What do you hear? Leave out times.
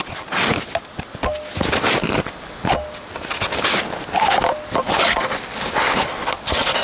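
Handling noise from an action camera being moved and remounted by a gloved hand.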